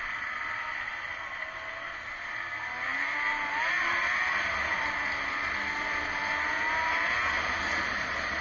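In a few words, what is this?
snowmobile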